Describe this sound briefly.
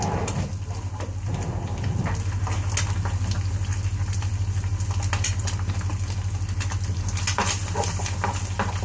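Food sizzling in a frying pan as it is stirred with a wooden spatula, which knocks and scrapes against the pan again and again.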